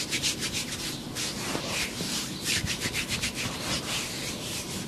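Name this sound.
head massage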